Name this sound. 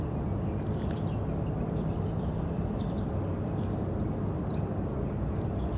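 cat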